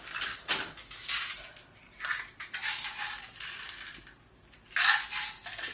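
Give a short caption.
Irregular rustling and shuffling of a comforter and bedding, with a few knocks, as a person climbs up onto a raised bunk bed.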